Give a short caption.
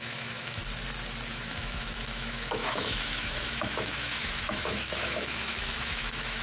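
Chopped onion, tomato and fresh herbs sizzling in a non-stick frying pan.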